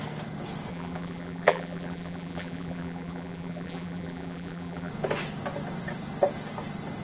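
A spatula scraping and knocking inside a blender jar as thick sauce is poured out: a few scattered knocks, the sharpest about one and a half seconds in, over a steady low hum.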